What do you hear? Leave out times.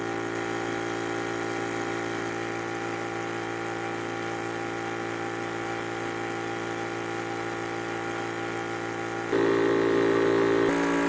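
Yong Heng high-pressure PCP air compressor running steadily under load while filling an air tank, a constant hum of several steady tones. Its level jumps up and down abruptly a few times.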